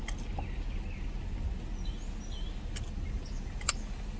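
Steady low rumble of an idling car, heard from inside the cabin, with a few faint clicks and some faint bird chirps.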